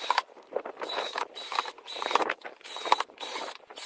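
Cordless drill-driver running in short trigger bursts with a steady high whine, about one burst a second, driving screws into wooden boards.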